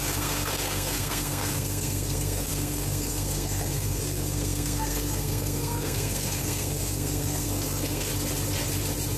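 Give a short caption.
A steady sizzling hiss over a low hum.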